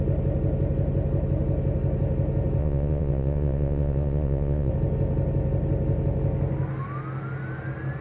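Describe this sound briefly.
2005 LLY Duramax V8 turbodiesel idling with a steady turbo whistle from its modified turbocharger, which has a billet compressor wheel and a 10-blade exhaust wheel, running through a straight-piped 4-inch exhaust.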